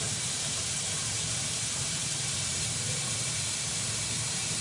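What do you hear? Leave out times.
Grain pouring in a continuous stream down the perforated stainless-steel sieve of an Arska weed-seed screen on a grain dryer, making a steady rushing hiss over a low machinery hum.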